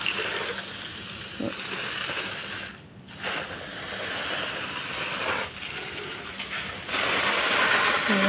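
Water spraying from a pistol-grip hose nozzle onto potted plants, a steady hiss and spatter. It stops for a moment about two and a half seconds in, then resumes. Near the end it grows louder as the spray drums on a plastic bag.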